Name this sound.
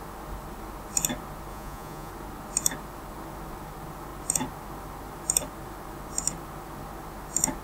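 computer mouse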